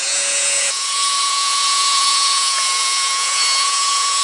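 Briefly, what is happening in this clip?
Electric heat gun running, shrinking heat-shrink tubing over a soldered wire splice.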